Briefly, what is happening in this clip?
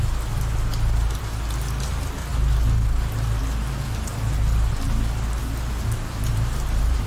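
Steady rain falling, a dense patter with scattered drop ticks over a low rumble.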